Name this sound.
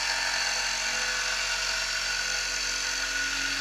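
jigsaw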